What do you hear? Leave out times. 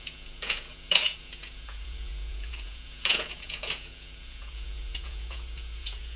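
A few light clicks and knocks of small metal parts and tools being handled on a workbench, spread apart, over a steady low electrical hum.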